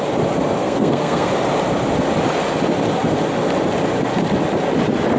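Wind buffeting the microphone over the rush of water along the hull of a sailing yacht under way, gusting a little harder near the end.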